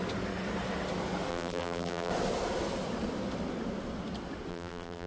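Steady hum and rush of background noise inside a minivan's cabin, with a faint low tone throughout, a gentle swell about halfway and a few faint clicks.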